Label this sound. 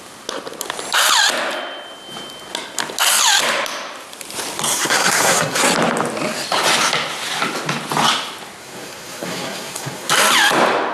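staple gun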